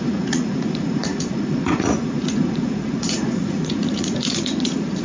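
Scissors snipping through a small candy-kit sachet, with one sharp snip about two seconds in, then light crinkling and ticking of the sachet as it is handled and opened.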